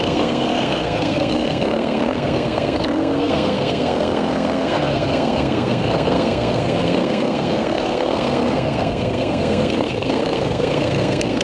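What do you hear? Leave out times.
Enduro dirt bike engine heard close up from the rider's onboard camera, running hard with revs rising and falling continuously as the bike is ridden through the corners of a dirt track.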